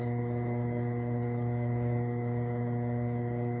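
Electric potter's wheel running, a steady even motor hum with several overtones, while the clay spins under the potter's dry hands.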